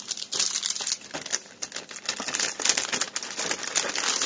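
Plastic parts bags and blister packs crinkling and rustling as a hand rummages through them, a dense, irregular crackle.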